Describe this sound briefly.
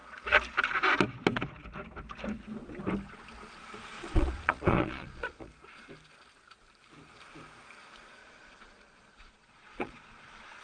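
Water splashing and sloshing around a stand-up paddleboard, picked up by a camera mounted on the board, with irregular knocks and bumps on the board.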